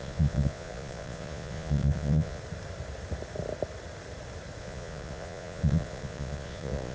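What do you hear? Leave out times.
Footsteps on hardwood stairs and floor: a few dull, low thumps at irregular intervals over a faint steady room background.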